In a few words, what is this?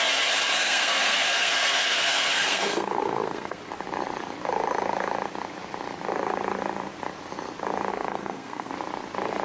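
hair dryer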